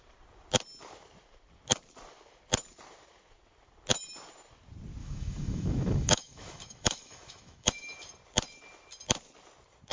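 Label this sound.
pistol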